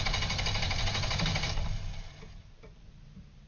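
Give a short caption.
Ford Fiesta's 1.3-litre Endura-E four-cylinder engine being started.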